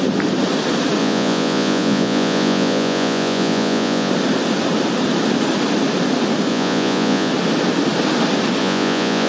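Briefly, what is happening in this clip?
Sea surf breaking on the shore in a steady, continuous wash, with some wind noise mixed in.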